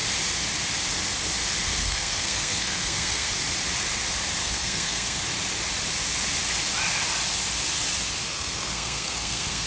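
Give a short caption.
Slices of beef chuck flap and skirt steak sizzling on a hot grill pan, a steady hiss that sets in as the meat is laid down.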